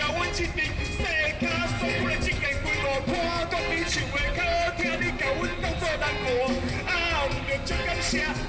Taipei - Anti-Nuclear Power
anti–nuclear power, in front of the Plaza, Broadcast sound and traffic noise, Sony PCM D50 + Soundman OKM II